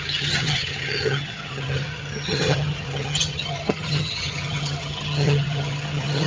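Mahindra jeep engine running faintly in low gear as it crawls up a rough dirt trail. The low drone rises and falls with the throttle, with a few knocks and birds chirping over it.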